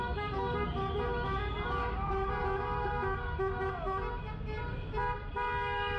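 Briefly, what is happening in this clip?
Several car horns honking at once in long, overlapping blasts over a steady rumble of traffic.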